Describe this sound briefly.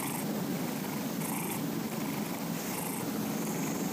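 Domestic cat purring close to the microphone: a faint, steady, low purr that pulses in an even rhythm throughout.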